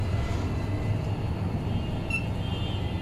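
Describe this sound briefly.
Hitachi freight lift car travelling between floors, a steady low rumble throughout.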